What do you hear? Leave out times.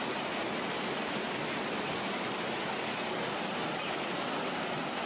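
Steady rushing of running water, like a stream or small waterfall, with a faint high thin tone drifting in and out.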